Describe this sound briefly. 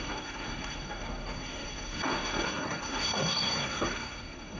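Rats scrabbling over a wire-mesh lid and glass tank: claws scratching and scattered small knocks, with a few louder bursts of scrambling.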